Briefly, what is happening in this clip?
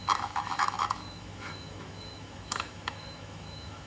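Logitech M170 wireless mouse clicking as its scroll wheel and buttons are worked.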